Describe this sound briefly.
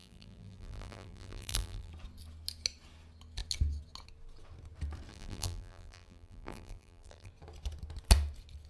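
Carving knife whittling a hard Robinia (black locust) stick: irregular short slicing and scraping cuts as chips shear off.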